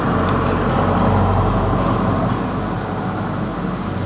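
A steady low rumble under a hiss, swelling a little through the middle and easing near the end, with a few faint light ticks.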